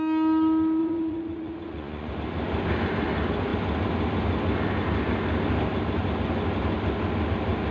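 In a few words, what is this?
diesel locomotive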